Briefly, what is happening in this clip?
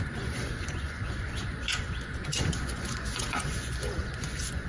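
Scattered sharp clicks and taps of hand tools on metal as a stuck coolant hose is worked at on its fitting, over a low steady background rumble.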